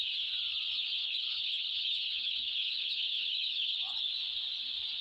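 Crates of day-old chicks peeping all together: a dense, steady, high-pitched chorus that cuts off abruptly near the end.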